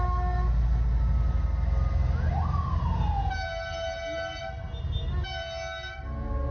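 Parade vehicles' engines rumbling low and steady, with a siren-like whoop that rises and then falls about two and a half seconds in, followed by two long vehicle horn blasts, the second shorter.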